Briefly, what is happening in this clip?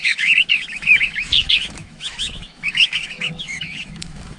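A flock of finchbills chattering and calling with busy, overlapping chirps while feeding.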